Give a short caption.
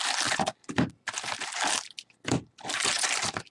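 Plastic wrapping on a trading-card box and its packs crinkling and tearing as it is opened, in irregular bursts, with a few sharp knocks from handling the box.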